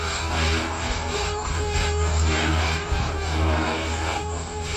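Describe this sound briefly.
Electric RC helicopter, a Synergy 516 powered by a Scorpion 4020 brushless motor, flying aerobatics. The motor and gears give a steady whine and the rotor blades whoosh, the sound swelling and fading as the helicopter swoops and turns.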